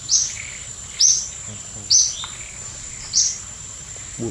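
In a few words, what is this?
bird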